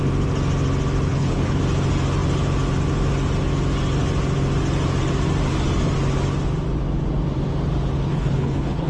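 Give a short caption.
Light helicopter's engine and rotor running at flight power, heard from inside the cabin as a loud, steady drone with a hiss on top, through lift-off from the pad and the climb away.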